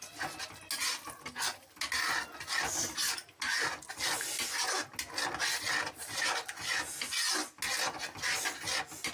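Slotted steel spoon stirring a thick, creamy gravy and scraping the bottom and sides of a metal kadhai, in repeated strokes about two a second.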